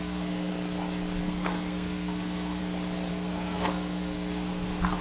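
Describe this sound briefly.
Steady electrical hum and hiss from the nest camera's audio feed, with irregular faint short ticks scattered through it.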